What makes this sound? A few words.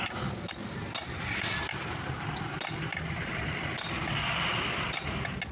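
socket wrench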